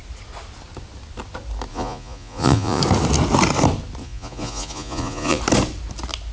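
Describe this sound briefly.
A cardboard shipping box being opened by hand: packing tape slit and torn off in rough, ripping stretches.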